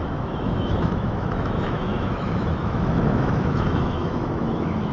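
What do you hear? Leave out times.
Steady road and traffic noise heard from a moving vehicle on a city street: a constant low rumble, with faint higher tones from passing traffic.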